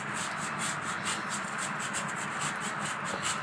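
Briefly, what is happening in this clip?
Block of mozzarella cheese being grated on a handheld metal grater, a scratchy rasping sound in quick, evenly repeated strokes.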